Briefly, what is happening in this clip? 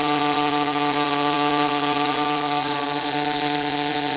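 Philcraft Jenny Wren miniature steam engine, a small single-cylinder oscillating engine, running fast and steady: a continuous high buzz over a hiss, with its exhaust steam blown up the boiler flue.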